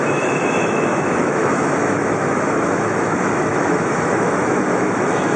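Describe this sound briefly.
A dense stream of motorcycles riding past inside a road tunnel, their many engines blending into one steady, loud din, with now and then a single engine revving up and down.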